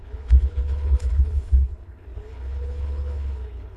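A few computer keyboard keystrokes and clicks, scattered through the first half, over low desk thuds, then quieter.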